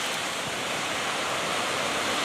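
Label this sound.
surf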